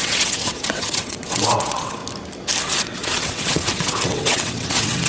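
Tissue wrapping paper crinkling and rustling as it is pulled back by hand from shoes in a box, in quick irregular crackles that thin out near the end.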